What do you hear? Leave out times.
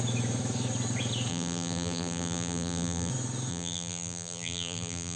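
Outdoor rural ambience of insects buzzing steadily and birds chirping.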